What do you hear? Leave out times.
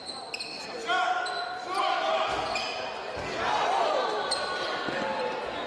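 Basketball bounced on a hardwood gym court during play, with sneakers squeaking and players and spectators shouting, all echoing in the large hall.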